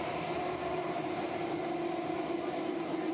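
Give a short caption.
Kawasaki–CRRC Qingdao Sifang CT251 metro train running between stations, heard from inside the passenger car.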